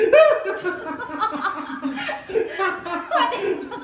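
People laughing and chuckling, with some talk mixed in.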